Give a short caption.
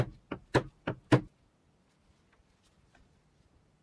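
Mallet striking a multi-prong stitching chisel (pricking iron) to punch stitching holes through leather.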